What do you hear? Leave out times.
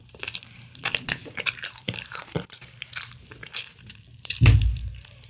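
Close-up crunching and chewing of crispy honey-glazed Kyochon Honey Combo fried chicken: a steady run of crackly bites and chews.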